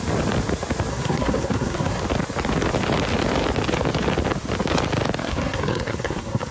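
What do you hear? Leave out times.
Water rushing and splashing with wind on the microphone.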